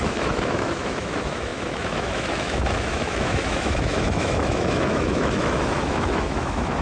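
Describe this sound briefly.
Rough sea waves breaking and washing over rocks, a continuous roar of surf that swells and eases, with wind rumbling on the microphone.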